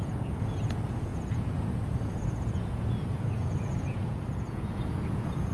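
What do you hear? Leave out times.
Outdoor field ambience: a steady rushing background.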